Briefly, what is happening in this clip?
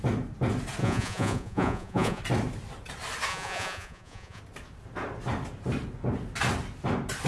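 Repeated hammer blows on a building site.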